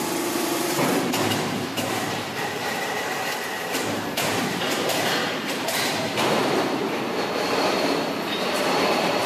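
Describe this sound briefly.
Generator-factory workshop noise: a loud, steady machinery drone with a dense hiss, broken by irregular metal knocks and clanks.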